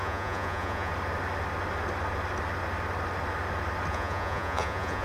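Steady low hum and hiss, with one sharp click near the end.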